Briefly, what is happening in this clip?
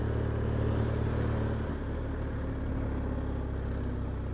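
Motorcycle engine running at cruising speed with wind noise, heard from the rider's seat.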